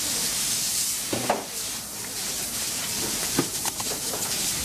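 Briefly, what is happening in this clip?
Steady hiss of room noise, with a few short clicks.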